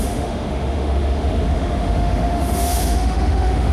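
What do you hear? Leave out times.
GBRf Class 66 diesel locomotive running light, its two-stroke EMD V12 engine running under load as it pulls slowly through the station.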